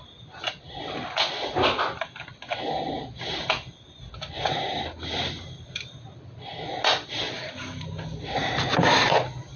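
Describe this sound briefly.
Scattered small plastic clicks and taps from a toy RC bus remote control being handled and fiddled with, with the man's breathing now and then.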